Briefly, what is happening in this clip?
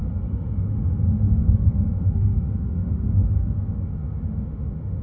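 Car driving at a steady speed: a steady low rumble of tyre and engine noise.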